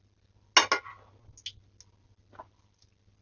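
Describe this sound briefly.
Metal spoon clicking and scraping lightly against a non-stick frying pan while flipping shallow-fried moong dal bhallas: a handful of scattered light clicks.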